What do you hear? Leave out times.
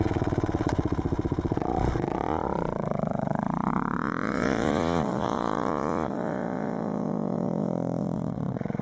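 Suzuki DR-Z400SM single-cylinder four-stroke engine through a twin-silencer exhaust, blipped repeatedly at a standstill, each rev rising and dropping back to idle.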